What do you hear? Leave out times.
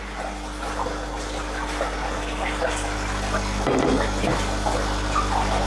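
Water moving and trickling in a large aquarium over a steady low pump hum, with a few faint splashes.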